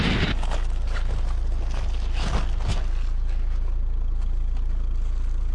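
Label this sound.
plastic bag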